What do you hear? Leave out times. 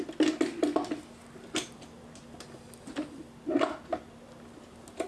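Steel transmission gear shafts clinking and knocking against each other and the aluminium case of a Honda B-series manual gearbox as they are worked into place by hand.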